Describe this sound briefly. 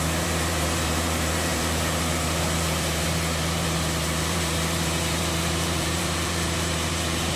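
Band sawmill machinery running steadily between cuts, a constant low hum with several steady tones.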